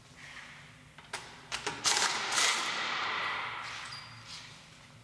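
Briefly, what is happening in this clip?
Rear car wheel being taken off a lifted car.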